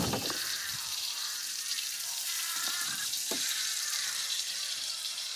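Food frying in a pan, a steady crackling sizzle, with a couple of soft knocks.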